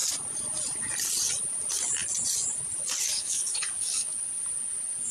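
A few short, soft rustles and scuffs, four or five of them, over a steady high-pitched insect whine.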